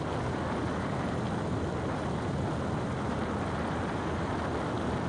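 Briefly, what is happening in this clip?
A vehicle on the move.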